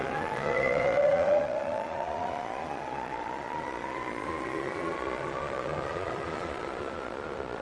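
Renfe Civia class 464 electric commuter train pulling away from the platform. Its traction motors give a whine in several tones that climbs steadily as the train gathers speed, over wheel and rail rumble, echoing in an underground station.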